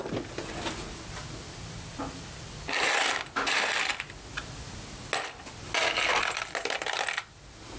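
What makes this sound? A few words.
screws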